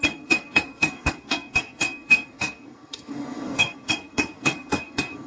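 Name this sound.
hammer on anvil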